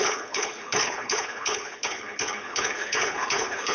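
Steady, evenly spaced metallic strikes on a punch, about three a second, embossing a sheet-metal acanthus leaf on a steel block in repoussé.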